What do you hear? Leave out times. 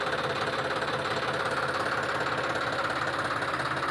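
John Deere 5310 tractor's three-cylinder diesel engine idling steadily at about 900 rpm.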